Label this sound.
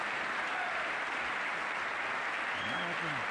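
applause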